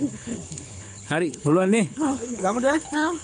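A person's voice making wordless, drawn-out calls in several separate bouts, louder from about a second in, ending in a 'hmm'.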